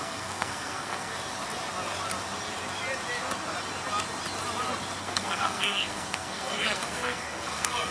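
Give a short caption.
Several people's voices calling out and talking at a distance, over steady outdoor background noise.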